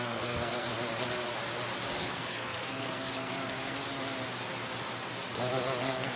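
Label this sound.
cricket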